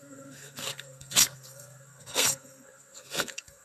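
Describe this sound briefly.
Sharp, repeated strokes of a machete cutting into a sugar palm's male flower stalk.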